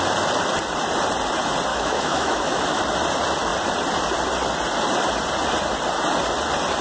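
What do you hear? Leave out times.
Fast, shallow stream rushing and splashing over rocks, a steady unbroken noise of white water.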